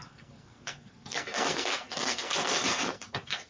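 Plastic candy bag crinkling and crackling in a burst of about two seconds as it is handled to pick out a gummy.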